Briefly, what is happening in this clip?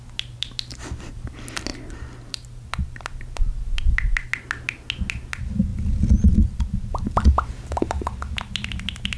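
Close-miked kissing and lip smacking: wet smooches and lip pops that come as quick runs of sharp clicks, with short breathy pauses between the runs.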